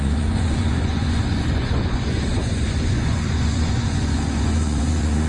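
Longtail boat's engine running at a steady speed under way, a constant low drone over the rush of water and wind.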